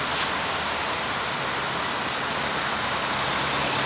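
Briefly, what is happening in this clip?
Steady road traffic noise from cars and trucks passing on the road.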